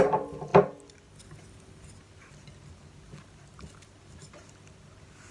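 Two sharp clinks with a brief ring, about half a second apart, as tableware is knocked together during the meal; faint chewing follows.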